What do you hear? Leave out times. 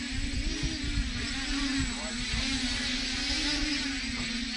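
TBS Discovery quadcopter's motors and propellers buzzing as it hovers low, the pitch wavering up and down with the throttle, with gusty wind rumble on the microphone from the downdraft.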